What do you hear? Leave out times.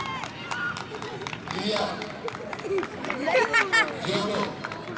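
Indistinct chatter and calls of children's voices.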